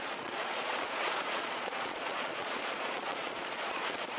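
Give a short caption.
Steady rush of water along the hull of a moving harbour ferry.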